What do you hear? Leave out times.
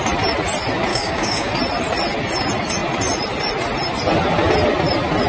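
Great tit nestlings begging.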